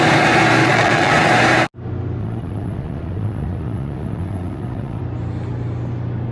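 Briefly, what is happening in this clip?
Rotary carpet-cleaning extraction machine running with its vacuum hose, a loud steady rushing noise.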